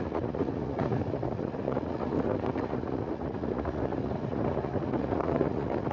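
Passenger train carriage in motion: a steady rumble of wheels on the rails mixed with wind noise, heard from inside at the window.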